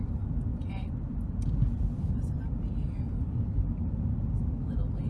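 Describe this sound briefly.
Car cabin noise while driving: a steady low rumble from the tyres and engine, with scattered small clicks.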